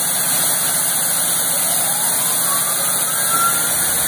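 CNC vertical milling machine running with a steady hiss and hum, and a rising whine a little past the middle.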